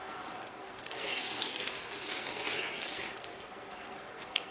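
Dinner-table eating sounds: a soft hiss from about a second in to about three seconds, with a few light clicks of chopsticks on tableware.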